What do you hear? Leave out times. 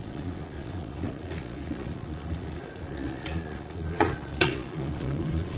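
A pan of ginataang papaya (papaya in coconut milk) cooking on the stove with a steady low noise.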